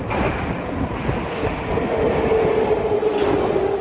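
An 81-717/714 metro train running into the station from the tunnel, its wheels rumbling on the rails. A whine falls steadily in pitch as the train slows along the platform.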